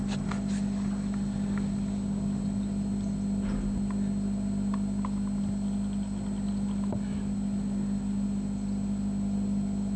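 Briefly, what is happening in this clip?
Steady mechanical hum of an aquarium pump running.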